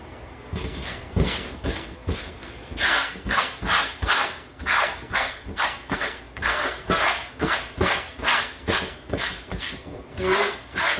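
A wide spatula scraping wet concrete-effect plaster across a plywood board in repeated short strokes, about two or three a second, starting about half a second in.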